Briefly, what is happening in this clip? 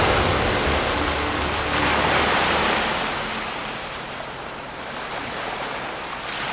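Ocean surf washing onto the shore, a steady rush that swells and ebbs.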